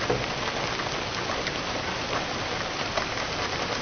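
Steady rain falling, with scattered individual drops ticking close by.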